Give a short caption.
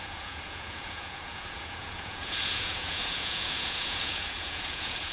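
Wind rushing over the camera microphone of a paraglider in flight.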